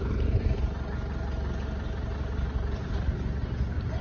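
Truck engine idling with a steady low rumble.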